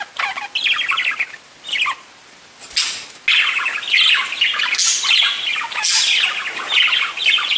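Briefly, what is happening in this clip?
Several budgerigars (pet parakeets) chattering and warbling in a constant stream of chirps.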